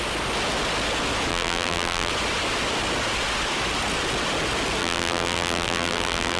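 Helicopter in a steady hover, its rotor and turbine noise loud and unbroken with heavy hiss, heard at the open cabin door.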